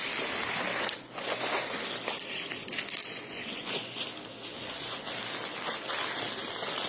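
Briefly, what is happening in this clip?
Plastic-backed adult diaper crinkling and rustling as hands handle and unfold it, coming and going in uneven stretches with a few sharp crackles.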